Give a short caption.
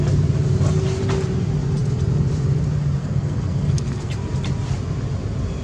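A steady low motor-like hum over outdoor background noise, with a few faint clicks.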